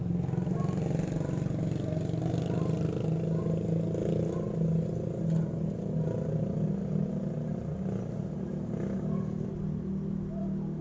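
A motor vehicle's engine running with a steady low rumble, with a slight rise and fall in pitch around the middle.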